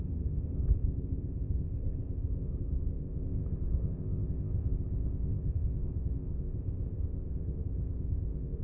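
Cabin noise of a jet airliner rolling down the runway after landing, heard from a seat by the wing: a loud, steady low rumble with engine hum. The rumble swells about half a second in, and a faint engine tone slowly sinks in pitch.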